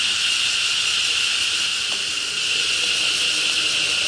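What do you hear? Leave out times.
Steady, high-pitched insect chorus droning continuously, with no break.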